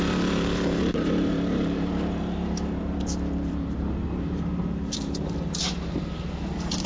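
2012 Kia Optima Hybrid's 2.4-litre four-cylinder engine idling with a steady hum, with one sharp click about a second in and a few faint ticks later.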